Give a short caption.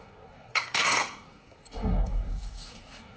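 Metal spatula knocking and scraping against a nonstick frying pan while stirring macaroni.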